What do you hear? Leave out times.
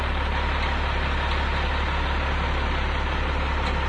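Heavy-duty wrecker's diesel engine running steadily under load as it powers the winch pulling out a loaded truck: a deep, unchanging drone with a faint steady whine above it.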